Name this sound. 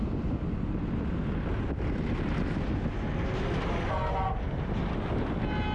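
vehicle horn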